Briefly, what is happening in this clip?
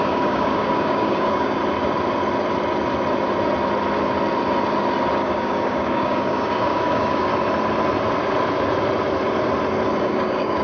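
Sur-Ron X electric dirt bike riding along, its drive whining steadily and drifting slowly up and down in pitch with speed, over a hiss of tyre and wind noise.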